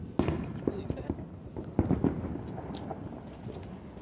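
Fireworks and firecrackers going off around the street, with two louder bangs about half a second in and about two seconds in, and smaller scattered cracks between them.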